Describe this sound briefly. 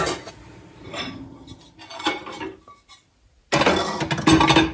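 Dishes, a steel pan, glass bowls and cutlery clinking and clattering as a dishwasher is unloaded and its contents are put away on shelves. The sound comes as a string of separate knocks and clinks with short pauses between them.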